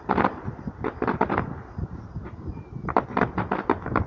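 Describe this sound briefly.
Fireworks bursting.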